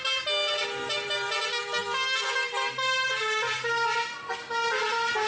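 Telolet bus horn playing its tune: a string of held horn notes stepping up and down in pitch, one after another.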